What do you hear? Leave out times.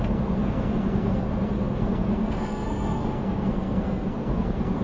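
Scania bus engine running steadily at road speed, with tyre and road noise, heard from inside the cabin.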